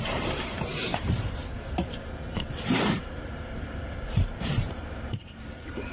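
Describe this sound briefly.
Scattered light knocks, scrapes and rustles of handling in a car's footwell, with a couple of louder rustling scrapes early on and sparse taps after.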